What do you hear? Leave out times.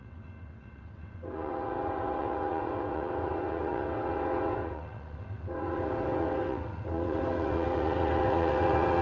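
Norfolk Southern diesel freight locomotive sounding its multi-tone air horn in the long, long, short, long pattern that signals a grade crossing. Under the horn, the locomotive's engine rumble grows louder as the train approaches.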